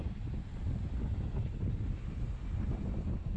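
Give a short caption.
Wind buffeting the microphone of a bike-mounted or helmet camera on a moving mountain bike, with the rumble of the ride underneath.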